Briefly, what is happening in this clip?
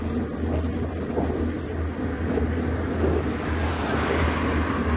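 Wind buffeting a handlebar-mounted camera's microphone on a moving road bike, with a steady low rumble of tyres on asphalt.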